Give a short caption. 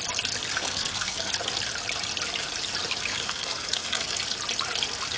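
Water trickling and splashing steadily into a goldfish pond, a dense patter of small splashes.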